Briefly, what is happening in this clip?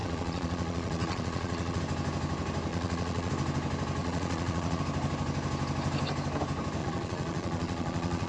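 Small single-cylinder diesel engine (Platinum 7.5 hp) running steadily with a fast, rattly knock.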